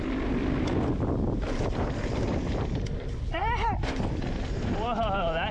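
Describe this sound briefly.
Wind buffeting the camera microphone as a mountain bike rolls fast down a dirt singletrack, a continuous low rumble broken by frequent knocks and rattles of the bike over bumps.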